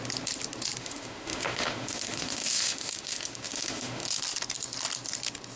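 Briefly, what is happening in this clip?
Foil wrapper of a baseball card pack crinkling and being torn open by hand, in several spells of crackling with short pauses between them.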